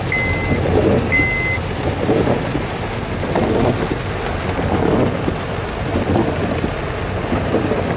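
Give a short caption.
Heavy rain falling on a moving car, heard from inside, over a steady low rumble.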